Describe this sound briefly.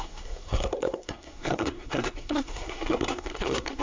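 Frozen basil seed ice being bitten and crunched close to a clip-on microphone: a dense, continuous run of sharp crackling crunches.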